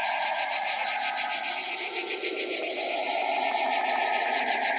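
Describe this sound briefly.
Dense, steady cricket-like insect chirring, a fast high pulsing.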